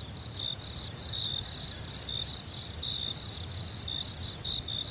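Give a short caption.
Crickets chirping.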